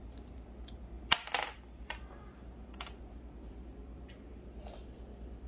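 Light plastic clicks and taps from AirPods Pro 2 earbuds and their charging case being handled and set down on a table. A cluster of louder clicks comes about a second in, then a few scattered fainter taps.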